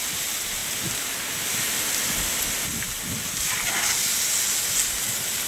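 Hanger steaks sizzling on the grate of a charcoal kettle grill: a steady hiss.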